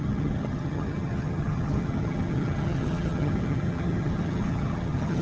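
Jet ski engine running steadily at cruising speed, a continuous low drone that gets slightly louder about one and a half seconds in.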